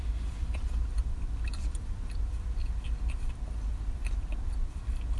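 Close-up mouth sounds of chewing a toasted ham and cheese sandwich with the lips closed: small irregular wet clicks scattered throughout, over a steady low rumble.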